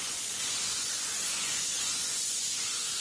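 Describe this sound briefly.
Air-fed gravity-feed paint spray gun hissing steadily as it sprays paint onto the truck's panels, with brief breaks between passes.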